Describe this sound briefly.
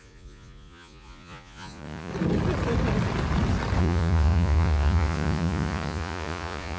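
Steady heavy rain falling on a puddled dirt trail.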